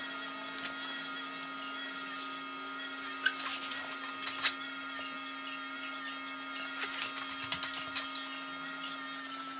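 Steady hum with a faint high whine, over light scratches and occasional small taps of a pencil marking out lines on a wooden board.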